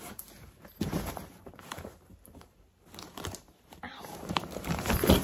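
Clear plastic zip-up rug bag crinkling and rustling as it is handled and lifted, in uneven bursts that are loudest near the end.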